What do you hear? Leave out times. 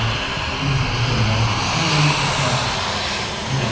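Engine and propeller of a model aircraft flying over the airfield, a steady drone.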